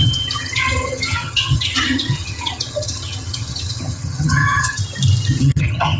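Vegetable chops deep-frying in hot oil in a kadhai: a faint bubbling with scattered small pops and crackles, the sound dropping away about five and a half seconds in.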